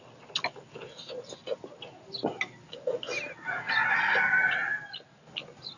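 A rooster crows once, a call lasting about a second and a half just past the middle. Around it come scattered sharp clicks of a metal spoon against a glass bowl, among the mouth sounds of eating.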